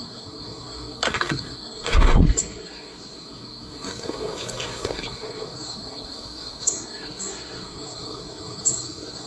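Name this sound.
insects and birds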